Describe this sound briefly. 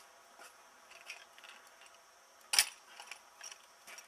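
Scattered metal clinks and clicks of a hand tool working on a steel pipe fitting.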